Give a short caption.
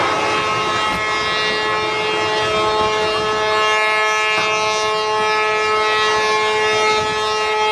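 Several horns sounding together in a steady, held chord over the rushing splash of a cargo ship sliding sideways off its slipway into the water.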